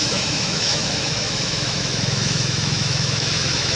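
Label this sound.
vehicle engine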